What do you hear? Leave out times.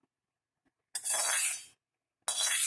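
A steel spoon scraping curry out of a metal cooking pan into a glass bowl.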